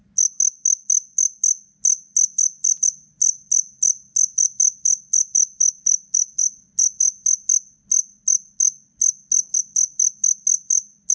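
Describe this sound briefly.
Two male black field crickets chirping loudly at each other in a face-off.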